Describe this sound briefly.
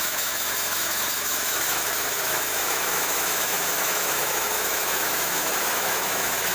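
Engine of a portable bandsaw mill running steadily at a constant speed.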